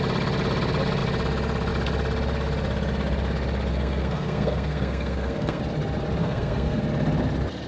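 A motor running steadily with a low, even hum, which drops away suddenly about seven and a half seconds in.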